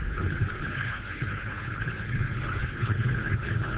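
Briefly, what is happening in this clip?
Engine of a small off-road vehicle running steadily at trail-cruising speed on packed snow, a deep rumble with a constant higher whine, with wind buffeting the microphone.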